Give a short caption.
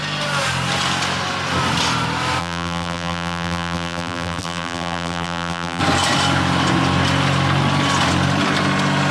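Kioti CK2610 compact tractor's three-cylinder diesel engine running as it works the front loader, its pitch rising and falling with the throttle, with scattered sharp knocks.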